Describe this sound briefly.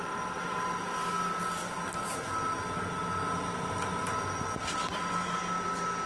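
Long Island Rail Road M7 electric railcar running, heard from inside its restroom.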